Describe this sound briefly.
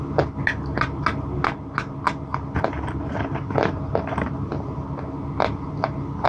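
A stick of white blackboard chalk being bitten and chewed.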